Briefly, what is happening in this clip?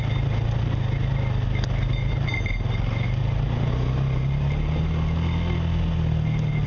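Off-road vehicle engine running steadily at low revs on a rough trail.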